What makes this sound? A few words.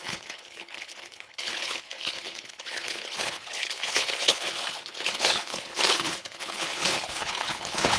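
plastic wrap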